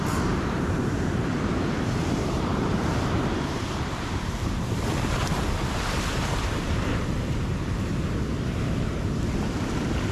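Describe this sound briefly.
Ocean surf breaking on the beach, with wind buffeting the microphone. The sea is rough and strong.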